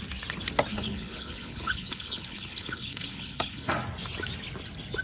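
A call duck dabbling with its bill in a basin of water as it eats mealworms: faint splashes and bill clicks. A few short, faint bird chirps come now and then.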